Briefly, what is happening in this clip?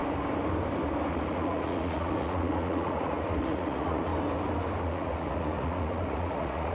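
MTR M-Train electric multiple unit running at speed, heard from inside the passenger car: a steady loud rumble of wheels and motors with a low hum.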